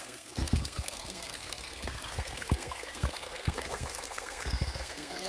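Creek water running through a gold sluice box over its riffles and matting. From about half a second in there are irregular low thuds as the camera is moved close over the water.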